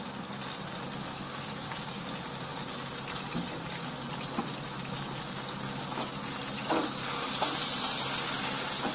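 Yellowfin tuna steak sizzling in a ridged grill pan, frying in the fat left from cooking langoustines: a steady hiss with a few sharp pops. The sizzle grows louder about six and a half seconds in.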